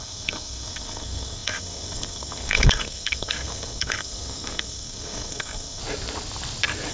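Footsteps through grass: scattered light clicks and rustles, with a louder double knock about two and a half seconds in, over a steady hiss and a faint high whine.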